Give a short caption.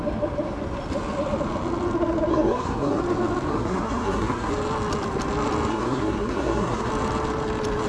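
Electric vehicle motors whining while riding.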